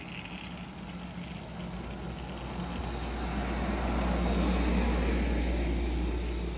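Amtrak Pacific Surfliner train pulling out of the station, its bi-level passenger cars rolling past close by. The low rumble of the wheels and the steady hum of the train grow louder, peaking about three and a half to four and a half seconds in, then ease slightly.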